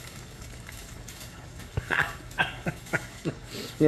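A man laughing in a run of short bursts from about halfway through, over a faint steady low hum.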